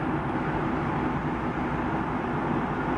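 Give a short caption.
Inside the cabin of a Boeing 757-200 in cruise at 37,000 feet: a steady rush of airflow and engine noise, with a few low steady hums beneath it.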